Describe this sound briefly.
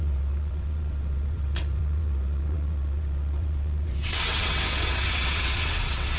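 Vevor plasma cutter cutting through a truck cab's sheet steel.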